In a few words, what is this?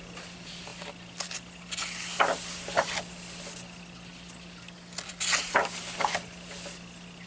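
page turning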